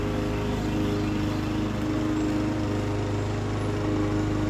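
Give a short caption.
Lawn mower engine running at a steady speed, an even drone that holds the same pitch throughout.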